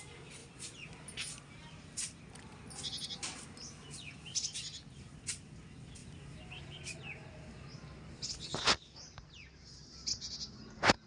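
Puppy whimpering: short, high-pitched cries repeated over and over. Two sharp clicks near the end, the second the loudest sound.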